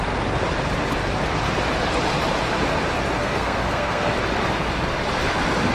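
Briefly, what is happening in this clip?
Sea surf rushing against the shore, a steady wash of waves that swells slightly now and then.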